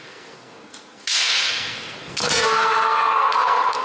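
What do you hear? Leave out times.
Kendo bout: several sharp cracks of bamboo shinai strikes, each trailing off in the echo of a large hall.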